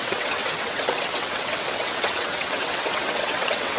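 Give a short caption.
Steady rain: a dense, even hiss of falling rain with many single drops ticking through it.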